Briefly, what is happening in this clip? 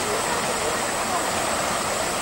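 River water rushing steadily through the gaps of a wooden fish weir.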